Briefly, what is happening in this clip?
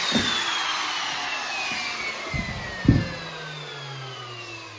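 Handheld trim router with a 6 mm half-round bit running at speed as it rounds over the edge of a wooden snooker cushion rail, a steady high whine.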